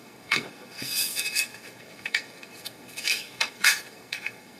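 Grey injection-moulded plastic hull parts of a model ship kit knocking and scraping against each other as the lower and upper hull are test-fitted by hand. A few sharp clicks, the loudest about three and a half seconds in, come between soft rubbing.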